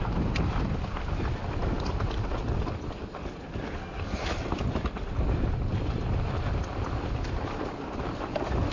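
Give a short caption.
Wind buffeting the microphone over the rumble of an electric mountain bike's tyres on a stony trail, with frequent clicks and knocks as the bike rattles over rocks.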